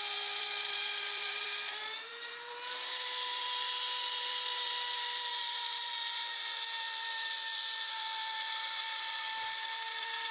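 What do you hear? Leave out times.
Dremel-style rotary tool spindle on a Shapeoko 2 CNC router running at high speed as its bit mills a masked acrylic sheet: a steady high-pitched whine.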